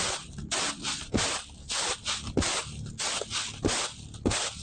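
Raw rice grains swishing and rattling in a bamboo winnowing tray (soop) as it is shaken in regular strokes, a little under two a second, each with a light tap of the tray. The rice is being cleaned of leftover paddy grains.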